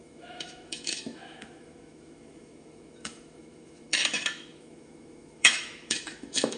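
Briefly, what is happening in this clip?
Short clinks and scrapes of hand and food against a steel plate during eating, in several brief bursts with quiet between them.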